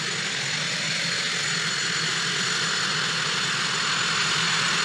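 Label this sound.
jet engine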